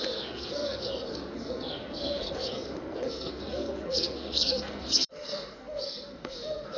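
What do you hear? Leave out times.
Birds calling.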